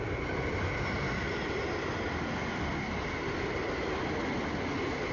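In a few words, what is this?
electric train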